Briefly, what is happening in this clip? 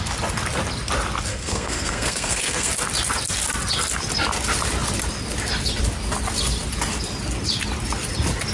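Dogs moving about a gravel yard, making scattered rustling and scuffling sounds.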